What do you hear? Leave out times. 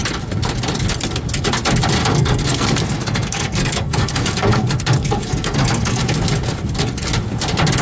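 Heavy rain hitting the windshield and roof of a moving car, a dense patter of sharp ticks over the steady low hum of tyres on the wet road.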